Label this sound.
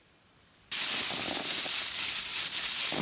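rustling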